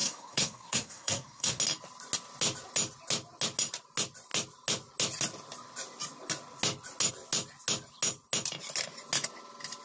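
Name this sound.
hammer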